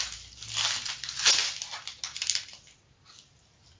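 Small plastic packets of diamond-painting rhinestones crinkling as they are handled and sorted, a run of rustles that stops about two and a half seconds in.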